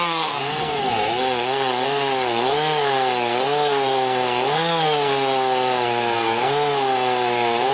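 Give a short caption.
Two-stroke chainsaw cutting into the base of a large tree trunk. Its engine pitch sags under the load and climbs back again and again, with a few deeper momentary drops as the throttle eases off.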